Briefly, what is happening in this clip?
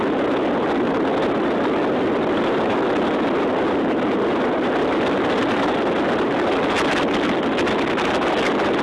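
Loud, steady rush of wind over the microphone of a moving motorcycle, mixed with the noise of the motorcycle running at cruising speed.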